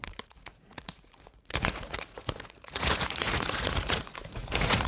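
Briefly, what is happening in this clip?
A Lorenz Crunchips crisp bag crinkling and crackling as it is handled and turned over in the hands, in irregular flurries.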